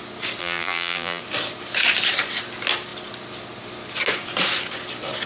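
A stack of small paper pocket scrapbooking cards being flipped through by hand: soft paper rustling, with a few sharp clicks as card edges snap past each other.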